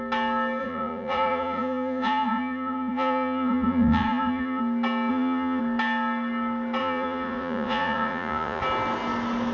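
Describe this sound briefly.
The church's large bell ringing the noon bell: a steady, even rhythm of clapper strokes, each stroke ringing on into the next over a deep sustained hum.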